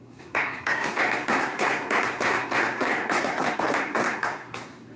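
Audience applauding after a speech, with close, evenly spaced claps about three a second standing out. The applause starts about half a second in and dies away near the end.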